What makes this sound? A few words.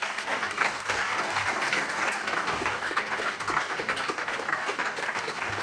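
applause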